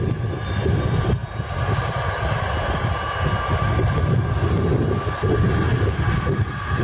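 Cessna Citation XLS+ business jet's Pratt & Whitney PW545C turbofan engines being started: a steady whine over a low rumble.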